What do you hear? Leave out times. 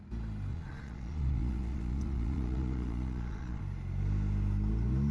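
Jeep Wrangler JL engine under throttle on a rock-ledge climb.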